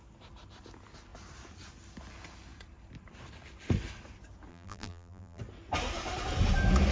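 Push-button start of a Jaguar XE 35t's 3.0L supercharged V6. There is a sharp click about halfway through as the start button is pressed, then a few light clicks. The engine cranks and catches near the end, flaring up loudly before easing back.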